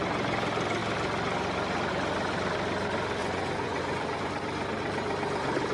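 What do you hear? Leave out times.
Tractor engine running steadily.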